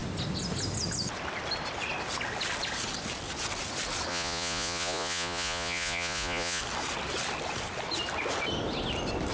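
Light, quick footsteps of the snowman Olaf, about three a second, pattering over grass and fallen leaves. Short bird chirps come now and then: near the start, about one and a half seconds in and near the end.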